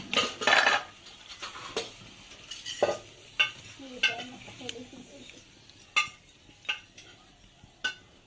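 Perforated steel skimmer clinking and scraping against an iron kadai as fried pakoras are scooped out of hot oil, with the oil sizzling. Sharp metal clinks come every second or so, with longer scraping stretches about half a second in and near the end.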